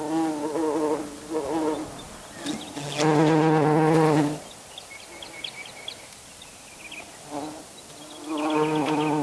Bumblebees are on the trot ! They work hard in hawthorn.
Bédouès, France, 29 April